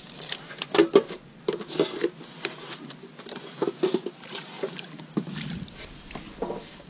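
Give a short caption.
Irregular knocks, taps and rattles of gear being handled in a small boat, among them a plastic mesh fish basket.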